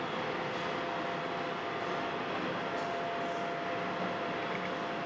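Heavy-duty Axelson Model 25 engine lathe running at 212 RPM, its geared headstock driven by the 25 hp main motor spinning a 32-inch four-jaw steel chuck: a steady mechanical hum with a faint, even whine held through most of it.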